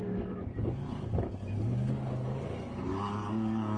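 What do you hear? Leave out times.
Off-road desert race trucks passing one after another over rough ground, their engines revving hard, the pitch climbing and dropping again and again as the throttle opens and lifts over the bumps.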